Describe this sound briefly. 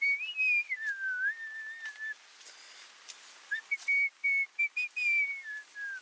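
A person whistling a slow tune, one clear note gliding up and down in short phrases with brief breaks between them.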